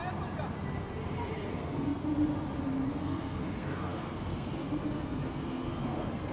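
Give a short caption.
Steady low rumble of marine diesel engines from tugboats working close by, with people's voices talking over it.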